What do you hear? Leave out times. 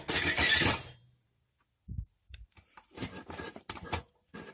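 Metal parts of a paraffin heater's burner clattering as it is handled.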